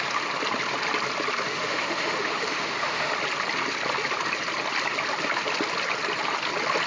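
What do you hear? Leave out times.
Natural water cascade: water falling and running steadily, an even rushing splash with no pauses or changes.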